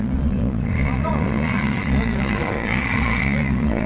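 A Subaru Impreza and a Fiat Coupé idling side by side on a drag-strip start line: a steady low engine rumble, with faint voices from the crowd behind it.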